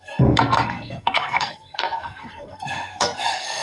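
Steel ladle scraping ground masala paste out of a mixer jar and clicking against the jar and the pressure-cooker rim, with a soft thud as a dollop drops into the boiling chickpeas about half a second in. Near the end a light steady scraping starts as the ladle stirs the pot.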